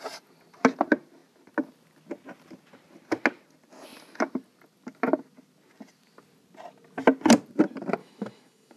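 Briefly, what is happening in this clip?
Small metal spanner working a terminal bolt on a plastic battery case lid: irregular metal clicks and scrapes.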